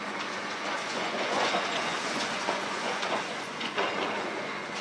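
Demolition machinery running with a steady low hum and irregular clanking and clattering.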